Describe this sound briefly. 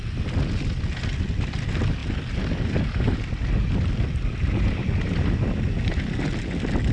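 Wind rushing over the microphone of a mountain bike descending a dirt trail at speed, with the tyres rumbling on the dirt and frequent small knocks and rattles from the bike over bumps.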